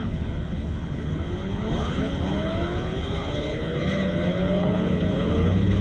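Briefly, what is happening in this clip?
Car engine accelerating and running at speed, heard from inside the cabin.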